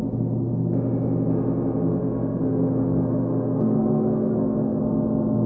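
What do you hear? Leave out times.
Large hanging gongs, one of them a Paiste, played softly with a soft-headed mallet.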